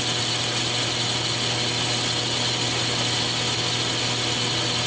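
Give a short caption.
Metal lathe turning a workpiece with a carbide-insert tool under coolant: a steady motor and spindle hum with a high cutting whine.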